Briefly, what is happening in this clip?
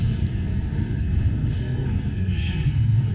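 Steady low din of a crowded exhibition hall. A few sharp knocks and clicks from the Stelvio's doors being handled break through it.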